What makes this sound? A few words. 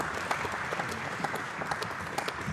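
applause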